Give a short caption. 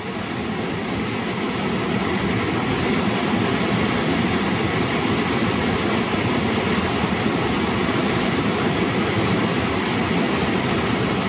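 Victoria Falls on the Zambezi.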